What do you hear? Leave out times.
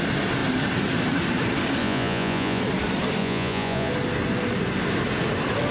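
Heritage passenger carriages rolling past close by, a steady rumble of steel wheels on the rails.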